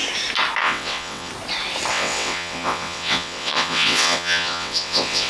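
A chess clock button pressed, then a scattering of sharp clicks and knocks from wooden chess pieces and clocks on the tables around.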